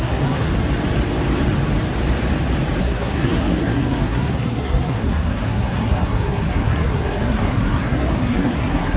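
Inside the cabin of a 1998 BMW E36 M3 under hard track driving: its 3.2-litre straight-six running at speed over heavy tyre and wind noise. The engine note falls a little past the middle as the car slows for a corner, then rises again near the end.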